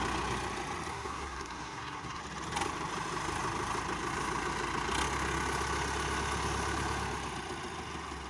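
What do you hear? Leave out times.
Iseki 7020A tractor engine running.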